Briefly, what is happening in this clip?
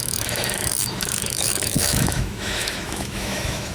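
Fishing reel being cranked to wind in line on a hooked bluegill: a steady ratcheting whir.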